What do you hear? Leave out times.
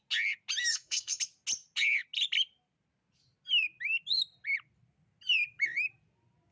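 Long-tailed shrike (cendet) singing in full voice ('gacor'): a fast, dense, chattering run of sharp high notes.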